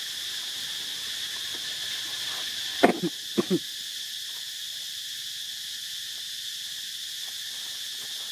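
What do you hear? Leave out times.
A steady, high-pitched insect chorus.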